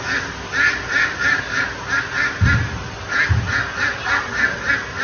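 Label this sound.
animal call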